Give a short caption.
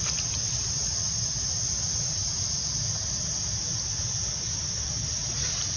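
Steady high-pitched insect chorus, with a low rumble beneath it and a couple of faint ticks.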